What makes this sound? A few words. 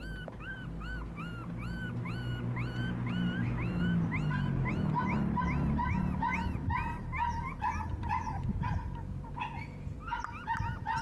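puppy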